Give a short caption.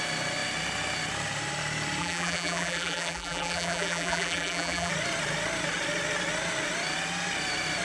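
Counterfeit Bosch GSR 18-2-LI Plus 18 V cordless drill boring into a wooden block with a 20 mm spade bit. Its motor gives a steady whine whose pitch sags and wavers as the bit bites.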